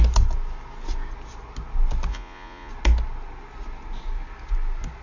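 Sparse computer keyboard keystrokes and clicks, a couple of sharp ones just after the start and another about three seconds in.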